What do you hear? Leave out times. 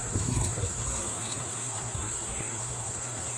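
Steady high-pitched drone of insects from the roadside jungle.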